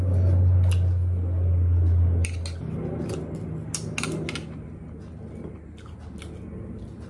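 Eating sounds: biting and chewing with several sharp clicks, over a loud low hum that cuts off nearly three seconds in.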